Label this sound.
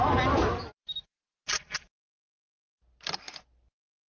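camera shutter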